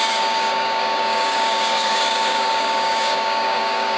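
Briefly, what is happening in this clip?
Steady motor whine of a small rotary tool and a nail-salon dust-extractor fan running together.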